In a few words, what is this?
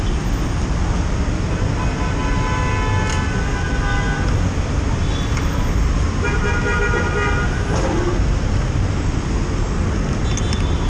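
car horn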